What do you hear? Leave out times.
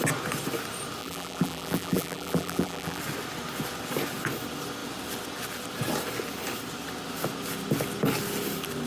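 Spatula stirring thick, sticky cloud dough of whipped topping and cornstarch in a bowl: irregular soft taps and scrapes against the bowl, a few sharper clacks among them.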